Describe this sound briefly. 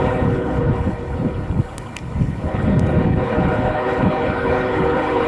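Freight locomotive air horn sounding a chord of several tones in four blasts, long, long, shorter, long: the standard grade-crossing warning. A low rumble of the approaching train runs beneath it.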